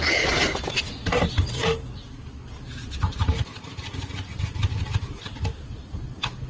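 One-handed bar clamp being picked up and set on the table frame: a rustle of handling, then a few sharp clicks and knocks, the loudest about one and a half seconds in, followed by softer clicks as the clamp is tightened.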